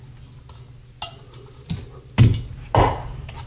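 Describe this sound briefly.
Large vintage Chinese cleaver cutting red onion on a wooden cutting board: scattered single knocks of the blade through the onion onto the board.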